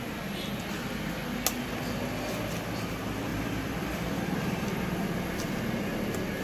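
A few sharp clicks of a screwdriver prying at the plastic casing of a CFL bulb to split it open, over a steady low background rumble.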